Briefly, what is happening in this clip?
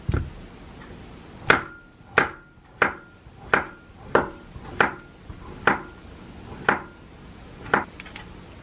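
Kitchen knife chopping on a wooden cutting board: about nine slow, even strikes, each with a short ring. After them come scattered clinks and a busier stretch of utensil clatter and scraping.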